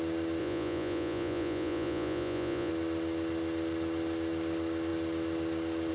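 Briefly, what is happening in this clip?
Steady electrical hum: several constant tones held unchanged throughout, with nothing else heard over it.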